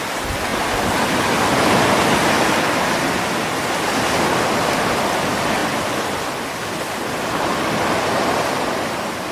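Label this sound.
ocean waves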